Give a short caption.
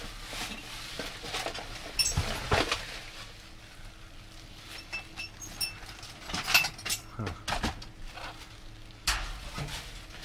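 Hard objects clinking, clattering and knocking against each other at irregular intervals as junk is rummaged through in a dumpster.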